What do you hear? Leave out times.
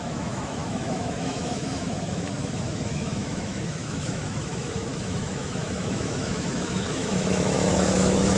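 Steady outdoor background noise.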